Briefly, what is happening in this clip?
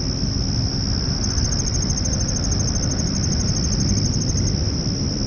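Night chorus of crickets and other insects: a steady, high-pitched trilling that never stops.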